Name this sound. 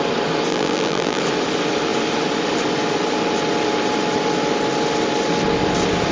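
spray gun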